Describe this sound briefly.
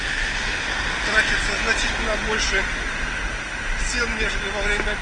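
Wind rumbling on the microphone of a camera carried by a man walking briskly.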